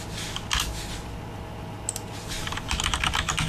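Typing on a computer keyboard: a couple of keystrokes about half a second in, then a quicker run of keystrokes in the last second and a half.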